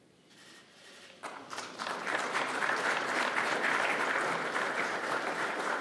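Audience applause in a hall, starting about one and a half seconds in and swelling into steady clapping.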